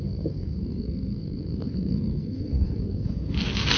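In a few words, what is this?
rustling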